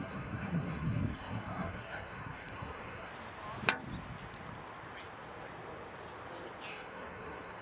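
A golf club striking a ball off turf: one sharp click about four seconds in. The clubhead also catches the clear plastic compression board laid behind the ball, on the way back and on the way through.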